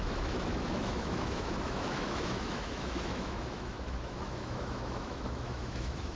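Sea surf washing and breaking against a tetrapod breakwater, with wind buffeting the microphone, as a steady wash of noise.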